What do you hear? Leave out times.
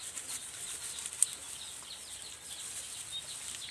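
Puppies scuffling and rustling over grass and dry leaves.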